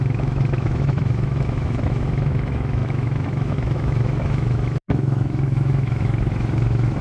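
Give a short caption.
Motorcycle engine running steadily under way.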